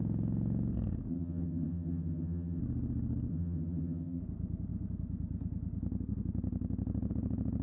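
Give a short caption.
Triumph Scrambler 1200 XC's parallel-twin engine running under way at low speed. Its pitch rises as it pulls and drops as the throttle closes, and this repeats several times.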